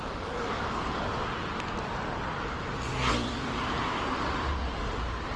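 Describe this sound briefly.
City road traffic and motor scooters heard from a moving bicycle, with steady wind rumble on the microphone and a few knocks.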